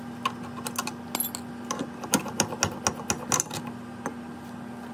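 Irregular light metallic clicks and clinks as the metal retaining straps on a refrigerator compressor's mounting feet are straightened and twisted off, thinning out near the end. A steady electrical hum runs underneath.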